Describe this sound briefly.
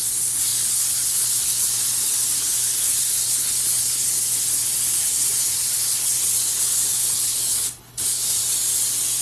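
Paint spray gun spraying soundproofing paint onto a wall.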